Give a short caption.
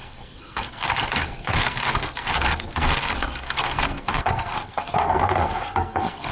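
Crisp roasted garlic cloves crackling and clattering against a wooden board.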